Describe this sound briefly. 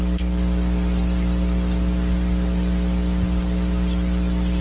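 Steady low electrical hum.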